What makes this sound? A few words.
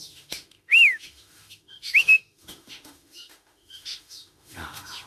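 songbird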